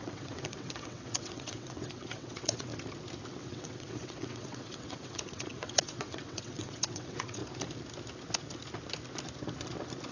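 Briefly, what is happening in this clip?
Typing on a laptop keyboard: an irregular, continuous run of soft key clicks over a low, steady background hum.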